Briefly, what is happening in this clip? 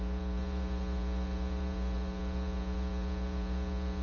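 Steady electrical mains hum, a buzzy low drone with many overtones, unchanging in pitch and level.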